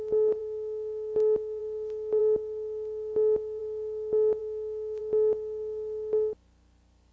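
Broadcast countdown leader tone: a steady tone with a louder beep on each second of the countdown, eight beeps, cutting off about six seconds in.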